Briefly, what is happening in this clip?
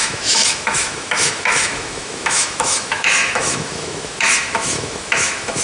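Chalk scratching on a chalkboard in many short, irregular strokes as letters are crossed out with small X marks.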